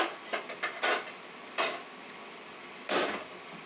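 Knocks and clatter of a wooden IKEA play kitchen being handled by a small child: its cabinet door and parts bumped, opened and shut. About six sharp knocks, the loudest a little after three seconds in.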